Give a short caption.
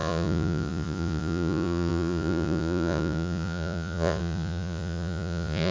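A small motor-vehicle engine running steadily, revved up several times.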